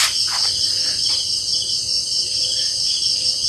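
Insects chirring steadily in the background, a continuous high-pitched drone with a faint pulsing trill beneath it. There is a brief rustle just after the start.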